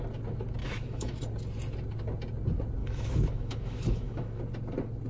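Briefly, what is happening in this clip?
Car cabin.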